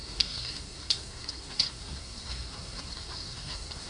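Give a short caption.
Scattered light clicks and small scrapes of a screwdriver and fingers working the mounting screws of TO-3 output transistors on a metal heatsink, irregular, over a steady faint high hiss.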